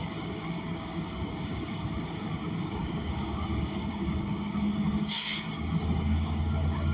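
Inside a CNG city bus near the rear, its Cummins Westport L9N natural-gas engine and drivetrain running with a steady low drone. A short hiss of compressed air, lasting about half a second, comes about five seconds in.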